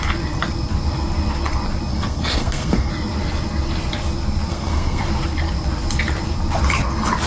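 Close-up chewing of a soft sub sandwich: wet smacking and squishing mouth sounds with scattered small clicks, over a steady low hum.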